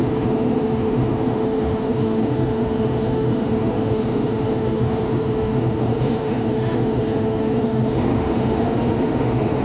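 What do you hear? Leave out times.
Hobby spray booth's extractor fan running with a steady hum, with the hiss of an airbrush spraying paint over it.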